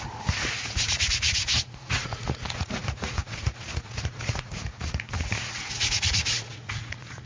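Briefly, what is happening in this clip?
Hands rubbing briskly over a cotton shirt on a patient's back during soft-tissue work, a fast scratchy friction sound.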